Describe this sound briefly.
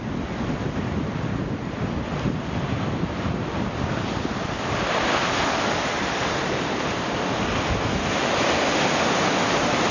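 Ocean surf breaking and washing up a sandy beach.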